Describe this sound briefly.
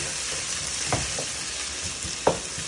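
Sliced onions and green chillies sizzling in hot oil in a pot, frying as the base of a masala, while a wooden spoon stirs them.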